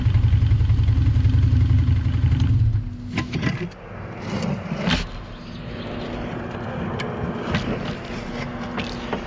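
Homemade off-road buggy's engine rumbling while stopped, then dropping away suddenly about two and a half seconds in. After that come scattered clicks and knocks over a faint steady hum.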